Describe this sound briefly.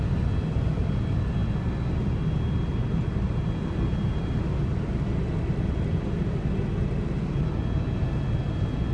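Helicopter engine and rotor running steadily, heard from inside the cabin: a loud, even low drone with thin high whines that come and go above it.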